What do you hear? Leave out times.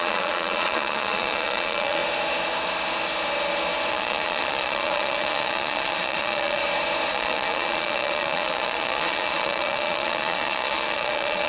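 Small high-speed bench drill running at a steady speed with a constant high whine, its 1.05 mm bit drilling a tapping hole for a 12BA thread into a brass axle box.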